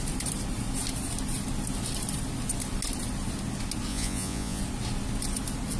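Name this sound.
thread winding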